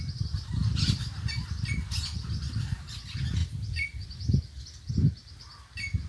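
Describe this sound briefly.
A flock of parakeets chattering and squawking continuously in a tree.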